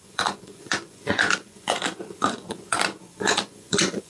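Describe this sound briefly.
Close-up eating sounds: chewing and lip smacking of caramelized pork ribs and rice, with light chopstick clicks against the bowl.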